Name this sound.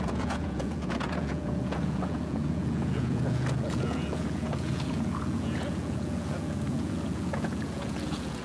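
outboard motor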